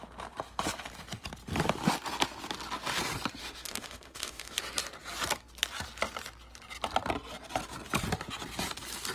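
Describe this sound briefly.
Plastic wrapping on a trading-card mega box and its card packs being torn open and crinkled, in irregular bursts of tearing and rustling with short pauses.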